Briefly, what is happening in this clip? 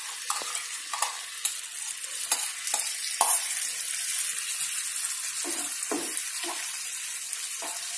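Tomato-onion masala sizzling in a non-stick frying pan as curd is added and stirred in, with a spatula scraping and tapping through the mixture.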